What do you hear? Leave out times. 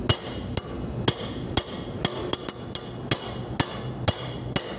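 Hammer striking a forklift's caster wheel leg assembly to knock it apart for a bearing replacement.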